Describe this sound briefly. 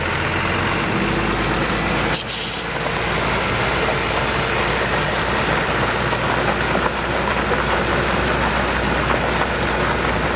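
A Capacity tandem-axle shunt truck's diesel engine running steadily as the truck is driven around.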